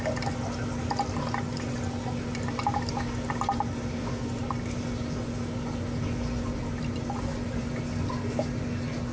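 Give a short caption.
Thin stream of water running from a two-handle bathroom faucet into the sink basin, with a hand in the stream.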